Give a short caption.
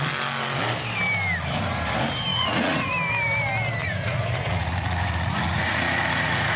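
Monster truck engines revving hard again and again, their pitch climbing and dropping as the trucks drive and jump across a dirt track.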